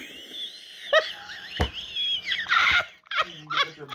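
A woman laughing helplessly: high-pitched, wheezing, squealing laughter in short breathless bursts, with a single sharp click just before the middle.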